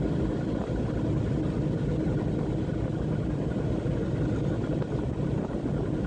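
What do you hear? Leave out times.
Boat engine running with a steady drone while the boat moves along the river.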